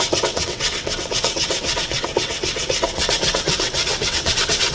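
Nitrile-gloved fingers rubbing wet wood grain filler back and forth across a veneered wooden cabinet top: a quick, rhythmic swishing rub, several strokes a second, pressing the filler into the open grain.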